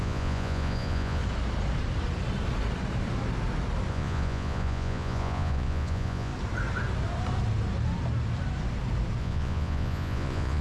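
Steady low rumble of road traffic and running vehicle engines, with faint voices in the background.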